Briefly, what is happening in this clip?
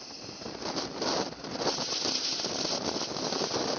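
Wind and road noise rushing over a camera on a moving motorcycle, rising and falling in strength.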